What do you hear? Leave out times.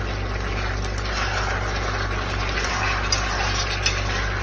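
Chicken pieces sizzling and bubbling in a hot pot with a splash of rice wine as they are stirred, with a few light clinks of the utensil against the pot and a steady low hum underneath.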